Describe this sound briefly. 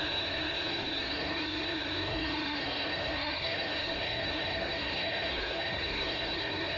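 Electric RC helicopter's motor and rotor running at a steady, high whine with several held tones.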